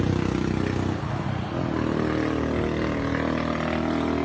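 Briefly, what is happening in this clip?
Isuzu 4BC2 3.3-litre four-cylinder turbodiesel running and being revved.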